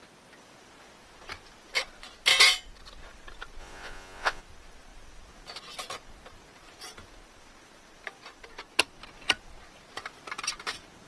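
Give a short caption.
Fabric pouch rustling and the thin metal panels of a folding wood-burning camp stove clicking and clinking as it is taken out and unfolded.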